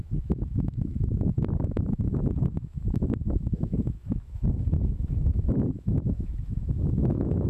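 Wind buffeting the microphone: a loud, uneven low rumble with scattered clicks.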